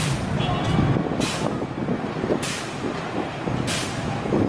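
Fire trucks' engines running, with a short sharp hiss repeating about every second and a quarter, four times.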